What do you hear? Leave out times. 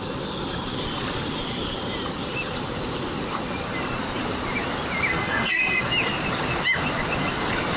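A steady wash of ocean surf with birds calling over it.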